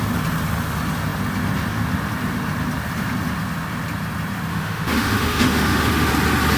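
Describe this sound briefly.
Massey Ferguson 7616 Dyna 6 tractor's six-cylinder diesel engine running steadily under load while pulling a Claas Variant 480 RC round baler that is picking up and rolling hay.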